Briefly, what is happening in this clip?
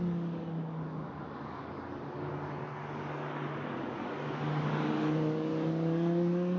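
Audi R8's V10 engine passing by.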